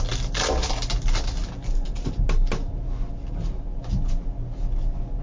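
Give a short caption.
Trading card pack being opened and its cards slid out and handled.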